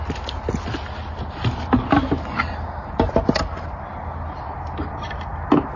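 Sharp knocks and clunks from handling the red float cover of a Ritchie stock water trough: one loud knock about two seconds in, three quick ones a second later, and one more near the end.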